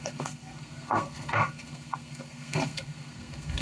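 A few faint clicks and taps of rigid plastic card holders being handled and set down on a wooden tabletop, the two clearest a little after a second in, over a steady low hum.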